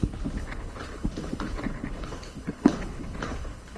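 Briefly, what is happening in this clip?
Footsteps on timber floor and stairs, with irregular knocks and bumps from the moving camera.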